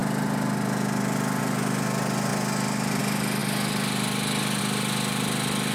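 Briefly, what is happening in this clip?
Vehicle engine running steadily as it drives slowly, a constant hum with a hiss over it and no revving.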